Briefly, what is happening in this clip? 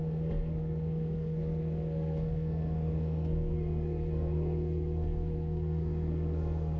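Cat 279D compact track loader's diesel engine running steadily under load, heard from inside the cab. Fainter, shifting tones sit above the engine's drone as the machine pushes dirt.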